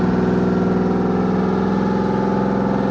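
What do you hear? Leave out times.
The supercharged 12V71 V12 two-stroke Detroit Diesel of a Wabco Haulpak dump truck running hard, its pitch climbing and holding high.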